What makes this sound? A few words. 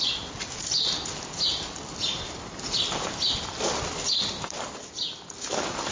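bird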